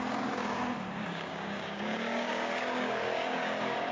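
Jet engines of an Airbus A350-900 (Rolls-Royce Trent XWB) running at low ground power: a steady whine of several tones over a hiss, growing louder about two seconds in.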